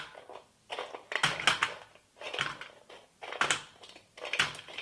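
Hard, crisp pieces of peanut-and-jaggery chikki sliding off one steel plate and clattering onto another in repeated bursts of rattling clicks, about one burst a second. The dry, brittle rattle shows the chikki has set crisp and crunchy, not soft or sticky.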